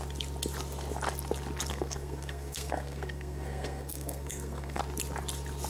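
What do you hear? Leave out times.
Close-miked chewing of braised goat leg.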